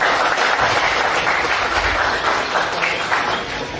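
A crowd applauding, many hands clapping at once, dying down near the end.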